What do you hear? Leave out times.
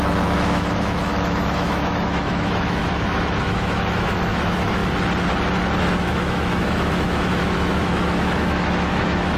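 Paramotor trike's engine and propeller running steadily at flying power, loud and close, a constant buzzing drone that holds one pitch throughout.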